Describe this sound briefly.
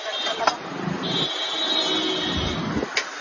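Fritters sizzling in a kadai of hot oil, with sharp clinks of steel ladles, spoons and bowls scattered through.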